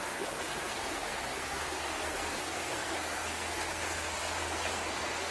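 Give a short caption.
Steady rushing of running water, like a nearby forest stream.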